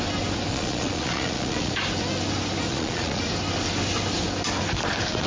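Chopped onion and garlic sizzling in oil in a nonstick frying pan, with a lump of margarine melting in. A wooden spatula clicks once against the pan about one and a half seconds in, then knocks and scrapes across it several times near the end as it stirs.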